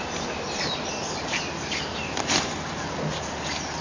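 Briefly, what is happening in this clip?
Birds chirping here and there over a steady outdoor background hiss, with a few sharp clicks and soft rustles as a goat's hide is worked off its hind leg with a skinning knife.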